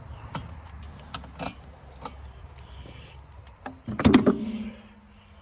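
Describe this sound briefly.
Metal hand tools clanking on and around a cast-iron engine.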